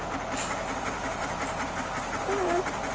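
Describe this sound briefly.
German Shepherd mother panting steadily with her newborn litter nursing.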